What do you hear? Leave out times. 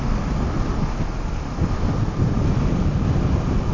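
A Ducati Monster motorcycle being ridden: the L-twin engine running under a steady rumble of wind on the microphone.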